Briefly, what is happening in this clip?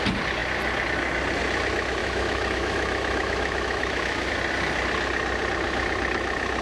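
John Deere 4066R compact tractor's diesel engine running steadily at idle while the hydraulic lift cylinder is lowered.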